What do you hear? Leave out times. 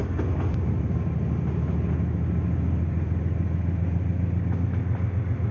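Running noise of a moving train heard from the side of its wagon: a steady, loud low rumble of wheels on the track.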